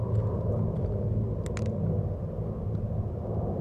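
Steady low drone of a formation of two P-47 Thunderbolts and three P-38 Lightnings in flight. The P-47s' Pratt & Whitney R-2800 radials and the P-38s' twin Allison V-1710 V-12 piston engines blend into one rumble.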